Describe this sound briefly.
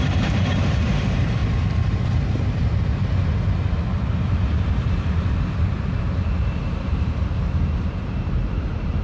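HŽ series 2041 diesel locomotive running light.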